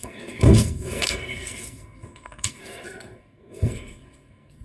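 Four sharp clicks and knocks of small plastic pen parts being handled and set down on a work surface, the first the loudest, with a dull thud.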